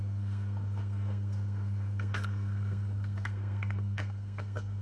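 A steady low hum with a few scattered light clicks.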